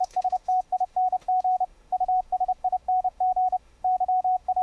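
Morse code sent by the YPLog software CW keyer through a computer sound card at about 30 words per minute: one steady mid-pitched tone keyed into dots and dashes, with short gaps between characters and words. The keyer shapes each element with an exponential rise and fall.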